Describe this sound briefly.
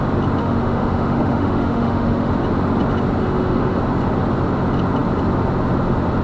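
Vehicle driving on a wet road, heard from inside the cab: a steady engine hum over tyre and road noise.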